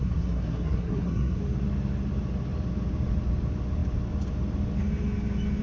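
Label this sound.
vehicle engine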